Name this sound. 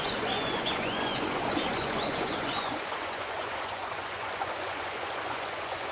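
river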